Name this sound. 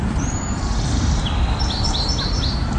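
bird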